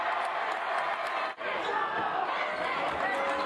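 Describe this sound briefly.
Basketball game sound in a gym: a crowd of voices shouting and cheering, with a basketball bouncing on the court.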